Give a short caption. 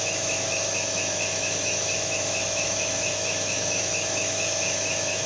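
Common-rail diesel test bench running a calibration cycle: a steady motor-and-pump hum from the drive turning the high-pressure supply pump, with fast, even ticking from the injectors firing on the rail.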